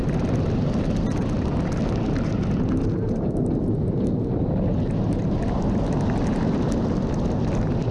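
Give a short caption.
Wind rushing over the microphone on a moving steel roller coaster, over the steady rumble of the train running along the track.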